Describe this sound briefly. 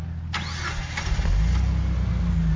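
Jeep engine pulling at crawling speed up rocky ledges.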